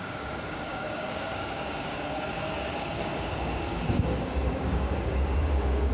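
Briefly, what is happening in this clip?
Metro train moving along the platform: a steady electric whine with several high tones over running noise, growing louder.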